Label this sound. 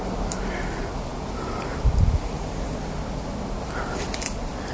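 ambient noise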